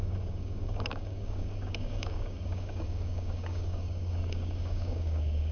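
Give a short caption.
Off-road 4x4 driving slowly over a forest dirt track, its engine giving a steady low drone with rumble from the tyres and body. Sharp knocks and rattles come now and then from the bumps.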